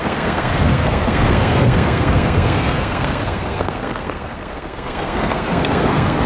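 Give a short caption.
Sea waves breaking and washing over rocks.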